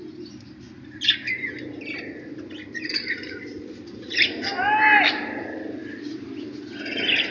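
Caged budgerigars chirping and chattering in a series of short high calls, loudest about four and a half seconds in, over a steady low background murmur.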